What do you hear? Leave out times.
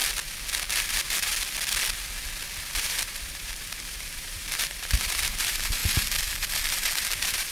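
Steady crackling static hiss, mostly high-pitched, with a couple of faint low knocks.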